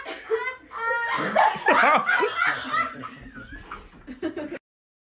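People laughing hard in fits, with short snickering bursts, cutting off suddenly about four and a half seconds in.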